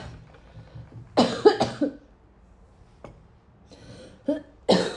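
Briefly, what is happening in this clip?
A woman coughing in three loud bouts of two or three coughs each.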